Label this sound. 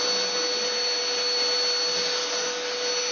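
vacuum cleaner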